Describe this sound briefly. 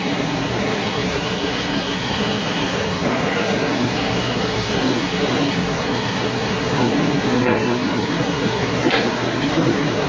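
Heavy-duty diesel truck engine running steadily during a trailer lift.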